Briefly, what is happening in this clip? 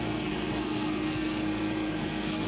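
Ford LT9000 truck's diesel engine running steadily.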